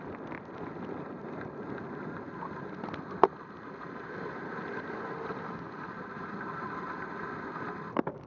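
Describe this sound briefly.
Steady rush of wind and wet-road noise recorded from a bicycle-mounted camera riding in the rain, with frequent sharp ticks and knocks.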